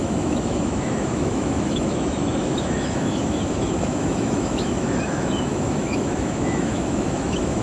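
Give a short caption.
Outdoor riverside ambience.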